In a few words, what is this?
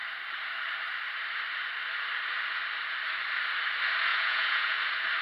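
skis on snow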